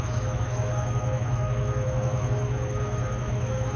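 Insects trilling steadily in a continuous high-pitched tone, with a low steady hum underneath.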